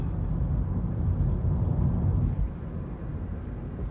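Road noise inside a moving Toyota Prius cabin: a steady low rumble that eases slightly a little past halfway.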